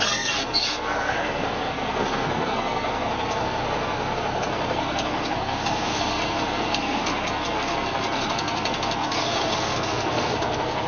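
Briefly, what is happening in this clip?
Diesel engine of a 1998 Mack CH612 truck tractor idling steadily at about 800 rpm.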